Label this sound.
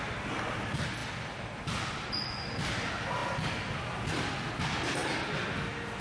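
gym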